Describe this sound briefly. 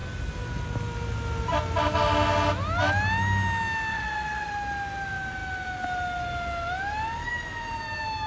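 Fire engine siren wailing, its pitch sweeping up quickly and falling slowly over and over. Several long blasts of the truck's air horn come over it.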